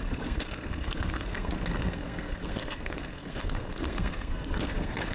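Mountain bike rolling down a rough trail, with tyres over stones and roots and the bike rattling in a fast, irregular run of clicks and knocks over a steady low rumble.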